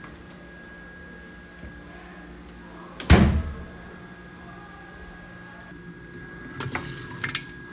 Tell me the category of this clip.
Sound effects > Natural elements and explosions